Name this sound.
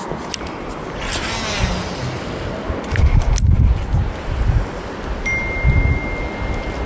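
wind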